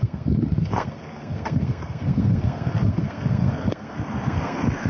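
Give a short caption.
Wind buffeting a handheld camera's microphone: an uneven, gusting low rumble.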